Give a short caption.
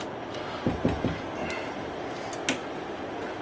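A silicone spatula stirring dumplings in a metal saucepan, with scattered soft knocks and scrapes against the pot over a steady hiss.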